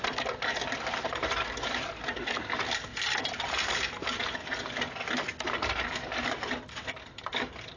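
Lever-and-chain fence stretcher being worked to tighten woven wire fence: a fast run of metal clicks and chain rattle as the handle is pumped.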